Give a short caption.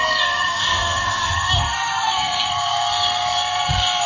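RC hydraulic Kobelco SK200 model excavator's hydraulic pump whining steadily, its pitch dipping and recovering in steps as the boom and bucket move under load. A few dull low thumps as the bucket works the dirt.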